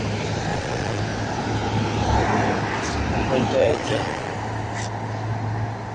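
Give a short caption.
Road traffic on a city street, with a large vehicle passing close by.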